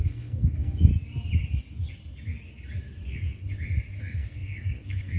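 Small birds chirping over and over in short calls, over an uneven low rumble of wind on the microphone with a few louder gusts, the strongest about a second in.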